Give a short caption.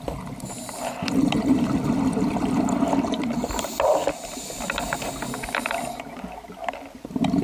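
Scuba diver breathing through a regulator underwater.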